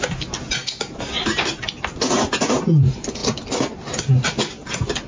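Clicking and clinking of a meal at the table: macadamia nuts being cracked open and their shells clinking on a stainless steel pot lid, with chopsticks against a plate. A short low falling 'mm' from a person is the loudest sound, about three seconds in.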